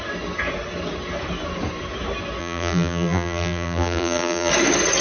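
Electric hand mixer beating cream cheese and powdered sugar in a glass bowl, the beaters clinking against the glass. It grows louder and higher from about three and a half seconds in.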